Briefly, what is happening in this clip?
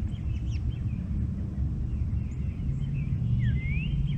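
Wind rumbling on the microphone.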